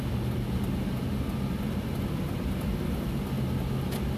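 Truck driving on the road, heard from inside the cab: a steady low engine and road drone.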